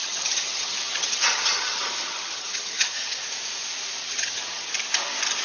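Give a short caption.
Irregular metal clicks and knocks from cargo securing work, over a steady background noise.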